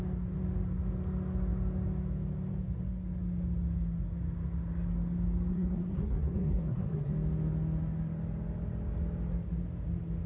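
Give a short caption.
2004 Fiat Stilo Abarth's 2.4-litre 20-valve five-cylinder engine pulling hard under load.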